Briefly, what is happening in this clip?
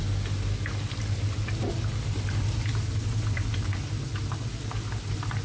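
Egg-battered bread squares frying in sunflower oil.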